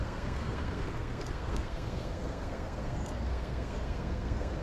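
Steady rushing of creek water, with a low rumble of wind on the microphone and a few faint ticks.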